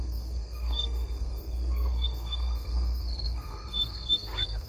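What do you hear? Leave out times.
Spotted deer (chital) alarm calls.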